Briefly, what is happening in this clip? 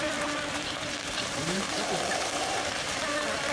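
Sauce-basted chicken wing sizzling over hot charcoal, a steady hiss with scattered sharp crackles.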